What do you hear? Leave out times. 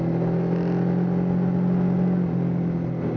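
Triumph Tiger 800's three-cylinder engine running hard through a string of bends, its pitch rising and falling again and again as the throttle opens and closes, over steady road and wind rush, with a few brief gusts.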